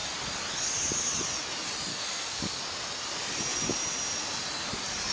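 Steady hiss of strong wind, with the thin high whine of a small quadcopter's motors rising and falling in pitch as it flies.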